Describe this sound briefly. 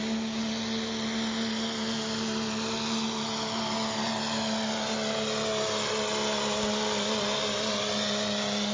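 Dodge Ram 2500's 5.9 Cummins inline-six turbo-diesel held flat out at a steady high pitch, straining as it drags a weight-transfer pulling sled down the track.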